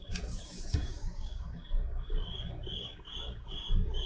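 Cricket chirping: a steady run of short, high chirps, about two to three a second, becoming clearer after about two seconds. Soft knocks from a plastic card toploader being handled sound underneath.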